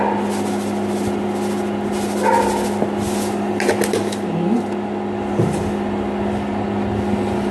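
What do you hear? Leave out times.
Steady electrical hum from the induction cooker under the pan.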